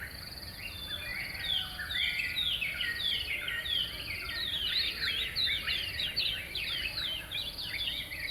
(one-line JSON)
{"title": "Malindela, Bulawayo, Zimbabwe - Dawn chorus", "date": "2014-01-26 05:31:00", "description": "Malindela dawn chorus", "latitude": "-20.18", "longitude": "28.60", "altitude": "1367", "timezone": "Africa/Harare"}